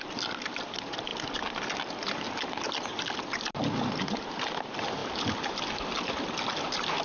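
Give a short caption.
Steady rush of a flowing river.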